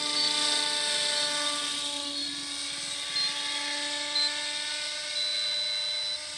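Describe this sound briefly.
Electric RC helicopter on Align T-REX 700 DFC mechanics flying: a steady whine of electric motor and rotors.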